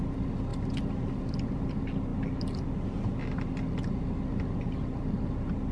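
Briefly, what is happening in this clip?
Steady low hum of a car idling, heard from inside its cabin, with a faint held tone over it. Faint chewing and small scattered clicks of someone eating cake.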